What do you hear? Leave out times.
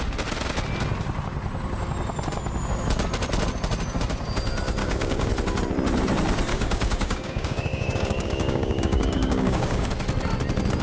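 Battle-scene film soundtrack of sustained automatic rifle and machine-gun fire, the shots rapid and overlapping.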